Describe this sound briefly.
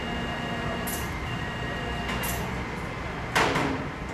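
Tilt-tray tow truck's hydraulic winch running as it draws a sedan up the tilted tray: a steady whining hum with several held tones.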